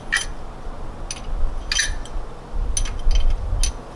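Metal pushrods clinking as they are slid one by one into an LS1 V8's cylinder head: about five light metallic clicks, spaced roughly a second apart.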